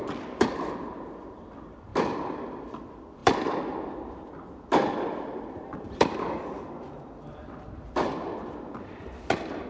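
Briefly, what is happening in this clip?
Tennis balls struck by rackets and bouncing on an indoor court during a baseline rally.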